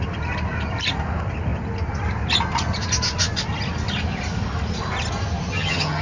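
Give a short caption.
Budgerigars chirping and chattering in short scattered calls.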